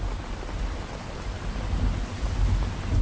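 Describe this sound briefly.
Steady rain falling on a wet surface.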